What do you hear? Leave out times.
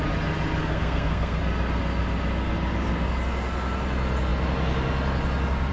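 Volvo truck's diesel engine running at low speed while the truck creeps along, heard from inside the cab as a steady low drone.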